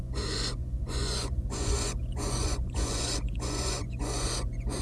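Barn owl giving a steady series of hissing snore calls, each about half a second long, nearly two a second, over a low steady electrical hum.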